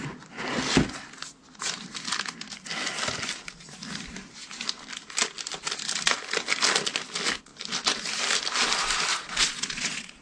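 Clear plastic packaging bag crinkling and rustling as hands handle it and pull it off a drone's remote controller, a continuous irregular crackle of small clicks.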